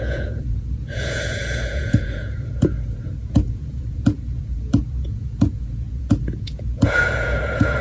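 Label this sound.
breathing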